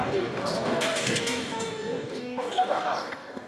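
A basketball bouncing on an indoor gym court during play, with players' voices calling out and echoing in the hall.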